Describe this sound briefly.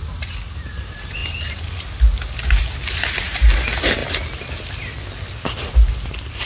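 Dry leaf litter rustling in short bursts over soft, irregular low thumps, with faint high chirps.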